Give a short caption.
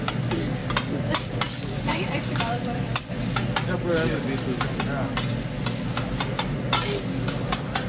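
Food sizzling on a steel teppanyaki griddle while a metal spatula scrapes and taps the flat-top, chopping and turning rice, egg and cabbage.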